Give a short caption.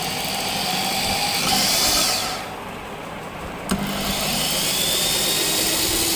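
Makita corded electric drill boring through laminate-faced plywood.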